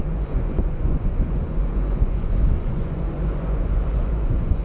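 Steady low drone of a large car ferry's engines under way, with wind buffeting the microphone.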